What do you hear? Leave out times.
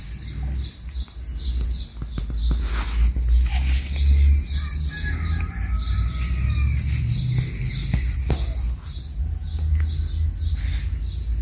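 Outdoor ambience.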